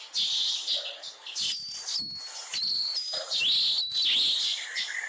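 Birds chirping: short high whistled notes, some held level and some gliding, mostly in the middle, over repeated brief rustling noises.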